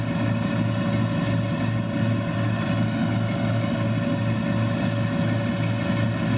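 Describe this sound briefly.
Claas Dominator combine harvester, rebuilt for pumpkin threshing, running steadily while its auger unloads pumpkin seeds into a trailer, with the tractor's engine running alongside.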